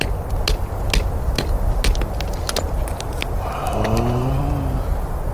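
Rock hammer striking basalt at a cliff face, about seven sharp blows roughly two a second, chipping off a piece of rock.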